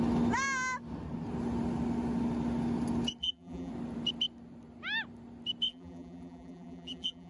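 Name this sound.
fire engine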